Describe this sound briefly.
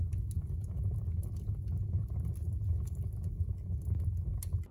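Wood fire crackling and popping with sharp irregular snaps over a low rumble of burning.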